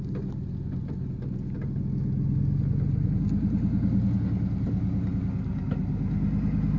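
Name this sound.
pickup truck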